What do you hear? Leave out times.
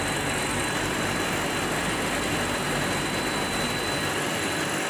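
Machinery of a corn puff ring snack production line running steadily, with a constant high whine over a dense mechanical hum.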